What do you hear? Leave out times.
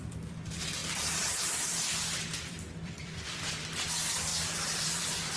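Water hissing out of a pressurised tank sprayer's hose nozzle onto windshield glass in two long sprays.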